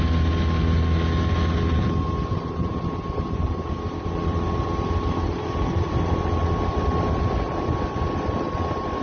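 Small boat's outboard motor running at speed, with a steady high whine over its low drone and water and wind rushing past; the hiss thins out about one and a half seconds in.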